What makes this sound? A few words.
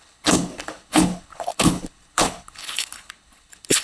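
slime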